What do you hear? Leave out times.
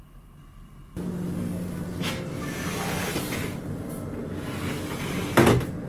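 Wooden-framed shoji sliding screens slid open along their track, rubbing and rattling.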